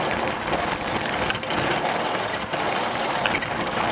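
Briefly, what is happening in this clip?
Prototype 'Pursuit' hand-powered tadpole trike riding along asphalt: a steady rolling hiss from tyres and drivetrain, with frequent irregular clicks and rattles from the machine as the hand levers are worked.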